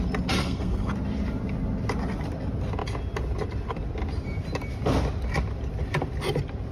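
Plastic clicks, knocks and rattles as the faceplate of a wall-mounted room pressure monitor is pulled off its installation box and handled, with wires pushed into the wall box. The louder clicks come about half a second in and about five seconds in, over a steady low hum.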